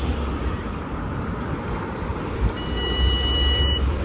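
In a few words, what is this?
level crossing alarm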